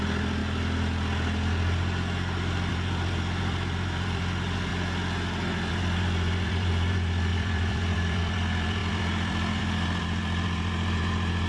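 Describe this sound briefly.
Mahindra 3525 tractor's diesel engine running steadily, its pitch shifting slightly a few times as it works a box blade through dirt.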